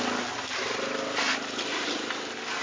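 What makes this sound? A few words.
vehicle engine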